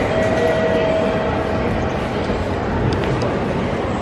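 Steady, echoing ambience of a busy railway station concourse: a continuous hubbub with a low rumble.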